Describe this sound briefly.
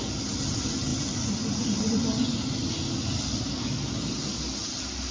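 Steady hissing rush of a water-spray projection screen, with a few faint knocks.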